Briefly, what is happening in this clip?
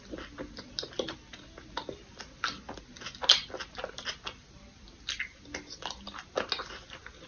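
A person biting into and chewing a soft taco filled with black olives, lettuce and ground chicken, with faint, irregular wet mouth smacking.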